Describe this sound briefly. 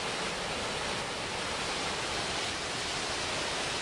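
Creek water cascading over rocks: a steady, even rush of whitewater.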